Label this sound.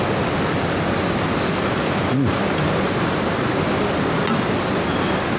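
room tone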